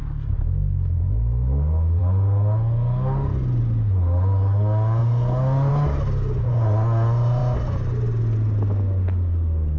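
Turbocharged Scion FR-S boxer four engine pulling hard under acceleration. The revs climb, drop twice at upshifts, then fall away as the throttle eases off.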